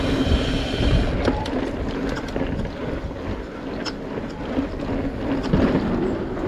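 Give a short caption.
Mountain bike rolling along a dirt trail: steady tyre rumble and wind on the microphone.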